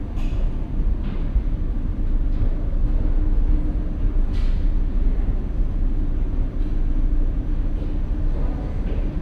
essen, gelände zeche zollverein, kohlenwäsche, rolltreppe
Auf der Rolltreppe zu der von Rem Kohlhaas umgestalten ehemaligen Kohlenwäsche auf dem Gelände des Weltkulturerbes Zeche Zollverein.
Projekt - Stadtklang//: Hörorte - topographic field recordings and social ambiences
13 November 2008, ~15:00